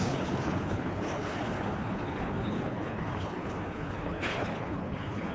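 Steady outdoor rumble and hiss, with one sharp click about four seconds in.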